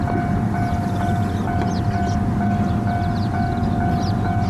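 Railway level-crossing warning bell ringing in even repeated dings, about two a second, as a train approaches. Small birds chirp over a low steady rumble.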